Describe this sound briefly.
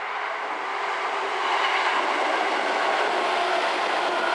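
Seibu Railway 101-series and 301-series yellow electric train passing close by as it slows for its stop, with a whine that falls steadily in pitch under the noise of the wheels on the rails.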